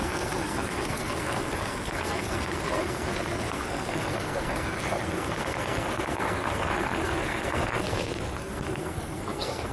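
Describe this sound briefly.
Wheels of a dog-drawn rig rolling over a gravel trail: a steady crackling patter with scattered small clicks throughout.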